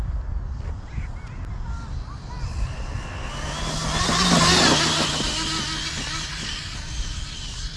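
6S electric RC car (Talion) running flat out on a speed pass: its motor whine and tyre noise build to a peak about four and a half seconds in as it goes by, then fade.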